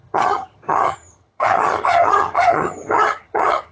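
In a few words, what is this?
dog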